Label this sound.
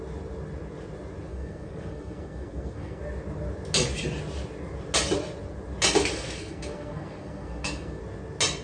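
spoon and pot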